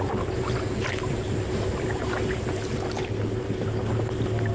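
Small boat's motor running low and steady as the boat glides along the river, with faint scattered chirps and ticks over it.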